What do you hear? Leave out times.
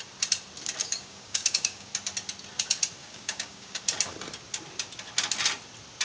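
Hand-operated come-along ratchet puller being cranked, its pawl clicking in quick runs with each stroke of the lever as the cable is tightened under load.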